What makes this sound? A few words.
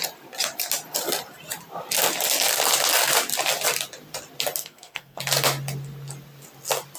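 plastic bag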